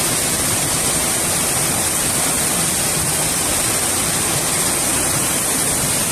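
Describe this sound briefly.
Steady rush of a small waterfall pouring into a stream pool.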